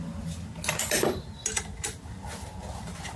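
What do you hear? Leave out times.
Light metallic clicks and clinks from handling the steel clamp and drill press parts.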